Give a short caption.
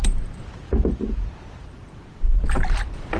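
A hooked smallmouth bass splashing and thrashing at the surface and in a landing net beside a kayak, with dull bumps of the net and fish against the hull. Later come a few light metallic clicks and rattles as pliers work the Mepps spinner's hook free.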